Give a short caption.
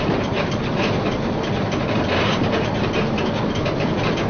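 1925 La Meuse steam locomotive running, with wheels clicking over rail joints.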